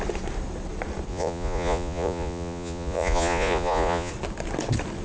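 Clear plastic wrapping being peeled and crinkled off a small cardboard earbuds box, in scattered crackles that get busier about three seconds in.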